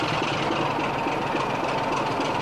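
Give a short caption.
Class 26 diesel locomotive engine running, a steady whine over its beat.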